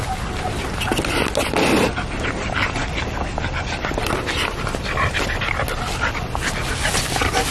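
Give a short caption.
Dog panting as it trots along carrying a stick in its mouth.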